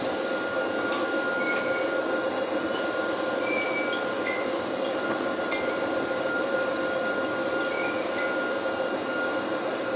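Steady din of drilling rig machinery running, a constant mechanical hum with two held tones, with a few light metal clinks from pipe handling on the rig floor.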